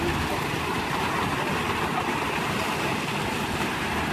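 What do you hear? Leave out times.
Concrete mixer and hoist machinery running steadily with a rattling clatter, while wet concrete is tipped from the hoist bucket into a cart.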